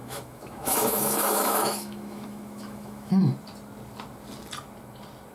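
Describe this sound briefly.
Udon noodles being slurped up with chopsticks.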